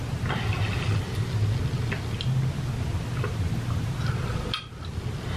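Chewing pizza close to the microphone: small wet mouth clicks and crackles over a steady low hum, with one sharper click near the end.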